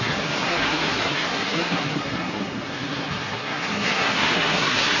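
Ocean surf breaking and washing up a sandy beach, mixed with wind buffeting the microphone. The wash grows louder about three and a half seconds in.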